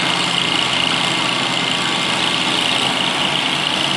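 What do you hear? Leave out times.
Heavy truck engine running steadily as a long multi-axle oversize-load rig maneuvers slowly.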